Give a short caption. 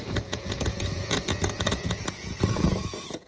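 A drill running in reverse with a left-hand drill bit biting into a stripped screw in a metal channel: a steady grinding chatter of fine clicks as the bit engages and backs the screw out.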